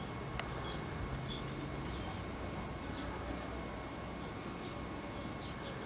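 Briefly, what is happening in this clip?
Small bird chirping.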